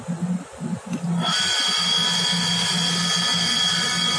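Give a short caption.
Small electric circulating-pump motor humming in irregular, throbbing pulses that cut in and out.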